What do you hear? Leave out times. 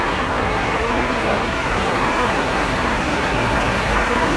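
Road traffic: a steady wash of passing vehicles.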